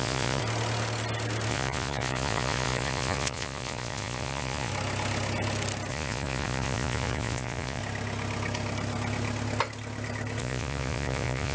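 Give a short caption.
Massey Ferguson tractor engine running steadily as it drags felled ash logs out of the woods, with a few brief dips in level.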